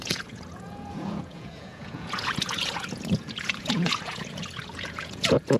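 Water sloshing and splashing as a hand swishes through shallow water in the bottom of an inflatable dinghy, in irregular bursts with a louder splash near the end.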